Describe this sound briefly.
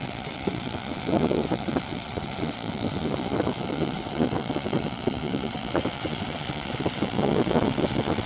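Farm tractor's diesel engine running steadily under load as it drives a PTO water pump, with gusts of wind buffeting the microphone.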